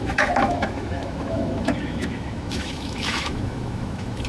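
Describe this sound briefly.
Mortar hoe chopping and dragging through damp sand-and-Portland-cement dry pack in a plastic mixing tub.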